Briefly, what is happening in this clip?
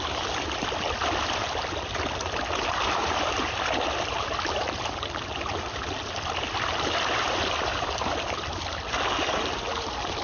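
Shoal of fish thrashing and splashing in shallow water: a continuous churning wash of water with frequent small splashes standing out here and there.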